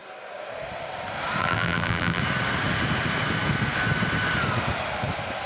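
Handheld hair dryer blowing into a cardboard box: a rush of air that builds over the first second or two, then holds steady with a thin motor whine. Near the end the whine drops and the airflow eases off.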